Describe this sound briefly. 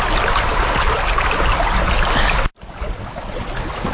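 Shallow river water running over a riffle, a steady rushing wash.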